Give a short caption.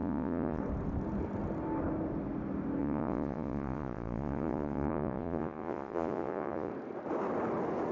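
Airbus A350 twin Rolls-Royce Trent XWB turbofans at climb power on departure, a loud jet roar passing overhead.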